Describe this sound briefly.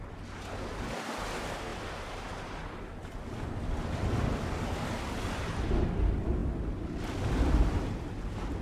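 Ocean waves and wind.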